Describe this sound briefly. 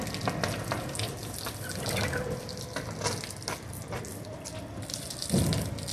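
Water splashing and dripping in many small quick splashes as a vulture is bathed.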